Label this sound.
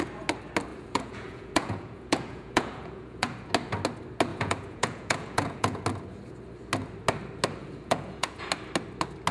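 rubber mallet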